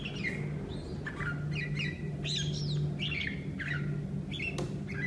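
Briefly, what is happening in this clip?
Male red-whiskered bulbul chattering during its courtship wing display.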